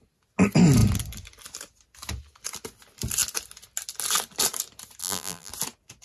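Plastic cello wrapper of a trading-card pack being torn open and crinkled: a run of crackly tearing and crinkling over the last few seconds, after a short louder sound about half a second in.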